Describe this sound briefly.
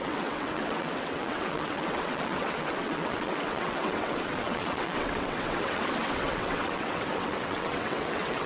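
Fast-flowing river rushing, a steady noise of running water.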